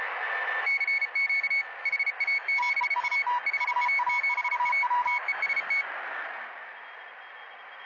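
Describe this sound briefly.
Grundig Yacht Boy 500 shortwave receiver tuned to 7009 kHz, playing fast on-off keyed beeps over band hiss, which the uploader takes for Morse code messaging. Two beep pitches are heard, a higher one throughout and a lower one at times.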